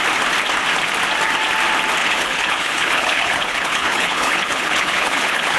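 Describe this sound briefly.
An audience applauding steadily and without a break.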